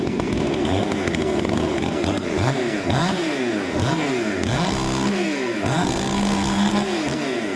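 Stihl MS 880 two-stroke chainsaw running, revved up and down over and over, its muffler opened up at the factory port with an extra hole cut in the side.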